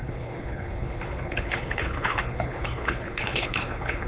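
Computer keyboard typing: irregular keystrokes, sparse at first and coming in quick clusters from about a second in, over a low steady background hum.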